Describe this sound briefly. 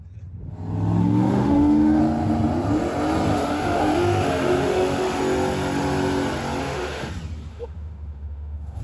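Car engines revving hard during burnouts, in several short cuts with brief breaks between them; the revs climb and hold.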